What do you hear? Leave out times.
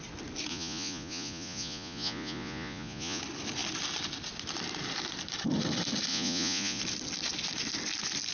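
Cigarette rolling paper crinkling and rustling as it is rolled between the fingers around loose dried tobacco, with a few soft knocks.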